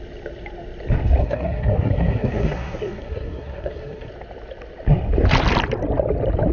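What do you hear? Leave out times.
Underwater sound from a camera on a scuba diver's head.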